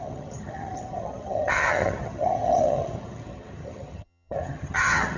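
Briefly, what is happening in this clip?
Crow cawing.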